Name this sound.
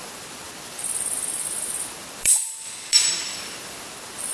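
air rifle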